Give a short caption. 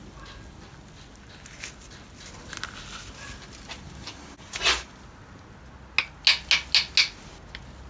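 Hands and a screwdriver picking at a crust-caked thermostat housing on an engine that is not running: scattered small scrapes and knocks.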